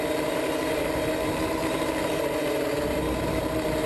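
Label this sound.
drone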